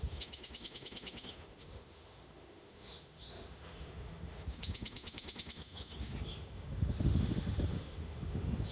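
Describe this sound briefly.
A caged bananaquit singing.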